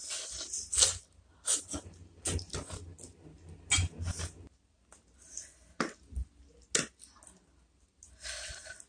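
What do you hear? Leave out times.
Close-miked wet chewing and smacking of soft-cooked chicken feet in a spicy sauce, in irregular bursts with sharp clicks.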